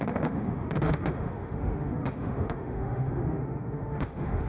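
Aerial fireworks bursting: a loud burst with a short crackle right at the start, another cluster of bangs about a second in, then three single sharp bangs spread over the next few seconds.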